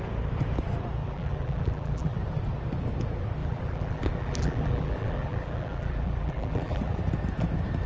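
Penny board's small plastic wheels rolling over the wooden boardwalk planks: a steady low rumble with scattered light clicks.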